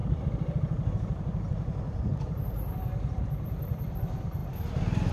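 Low rumble of motor vehicle engines running on the road, louder about five seconds in.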